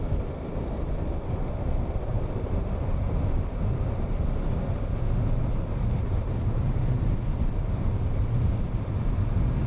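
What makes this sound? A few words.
motorcycle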